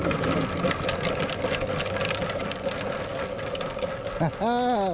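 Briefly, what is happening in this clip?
Hard plastic wheels of a Big Wheel-style trike rolling and rattling on asphalt as it coasts downhill, growing fainter as it moves away.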